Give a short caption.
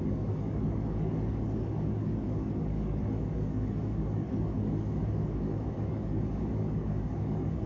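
De Havilland Canada Dash 8 turboprop engine and propeller idling, heard from inside the cabin beside the propeller. A steady, unchanging drone with a strong low hum and a rushing noise above it.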